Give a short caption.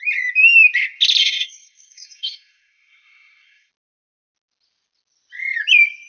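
A songbird singing two short phrases of whistled, warbling notes with a high twitter.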